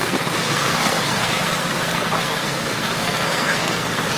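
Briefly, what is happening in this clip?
Steady rush of shallow sea water sloshing and lapping close to the microphone, swelling a little a few times.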